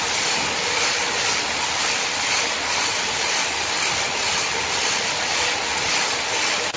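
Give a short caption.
Horizontal band sawmill blade cutting lengthwise through a large ironwood log: a steady hissing cutting noise over the running machine.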